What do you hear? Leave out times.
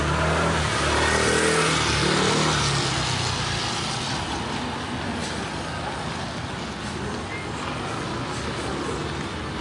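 A motor vehicle passing on a wet street.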